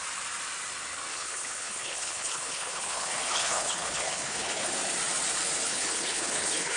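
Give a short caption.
A 009 narrow-gauge model locomotive running with its three coaches: the steady whirr of its small electric motor and gears, with rattling wheels on the track.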